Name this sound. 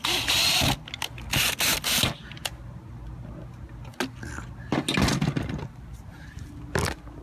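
cordless drill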